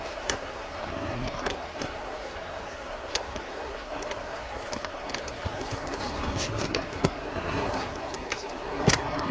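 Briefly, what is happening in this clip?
Hands working an Allen key and screws on the aluminium frame of a DIY 3D printer: scattered small metal clicks and taps with light rubbing between.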